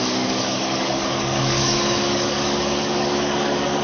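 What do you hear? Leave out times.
A machine runs steadily with an engine-like hum, its low tones drifting slightly in pitch.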